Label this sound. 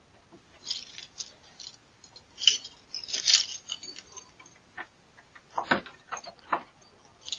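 keys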